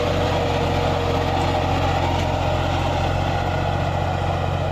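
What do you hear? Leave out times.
Fiat 480 tractor's three-cylinder diesel engine running steadily as the tractor works the field. The sound grows gradually quieter.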